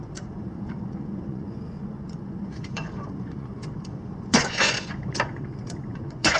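Quickloader retractable ratcheting tie-down strap being released: scattered light metallic clicks, then two short, loud rasping bursts, about four and six seconds in.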